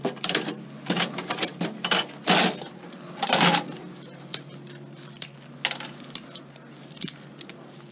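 Clicks and rattles of plastic and metal desktop-computer parts being handled and pried apart by hand, with two longer scraping rattles about two and three seconds in, over a low steady hum.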